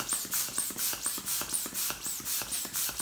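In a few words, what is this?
balloon pump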